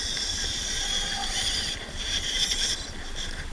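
Electric RC rock crawler's motor and gears whining thinly as it crawls over rocks, dropping out briefly a couple of times as the throttle is let off.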